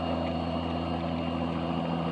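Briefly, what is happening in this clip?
Boat engines droning steadily at speed.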